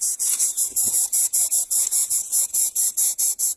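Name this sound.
insect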